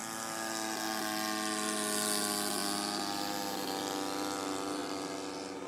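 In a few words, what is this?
model airplane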